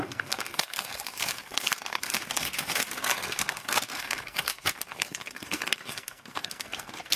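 MRE packaging crinkling and rustling as it is handled: the plastic flameless ration heater bag and the foil main-course pouch are pulled apart, with dense crackles throughout and a loud crinkle right at the start.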